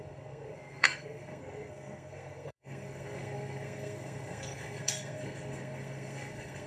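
Sharp metallic clinks of steel CVT pulley parts and hand tools being handled during scooter transmission reassembly: a loud clink about a second in and a lighter one about five seconds in, over a steady low hum.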